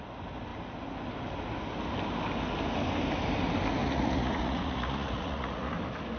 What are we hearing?
Soundscapes > Urban
Driving by cars recorded in an urban area.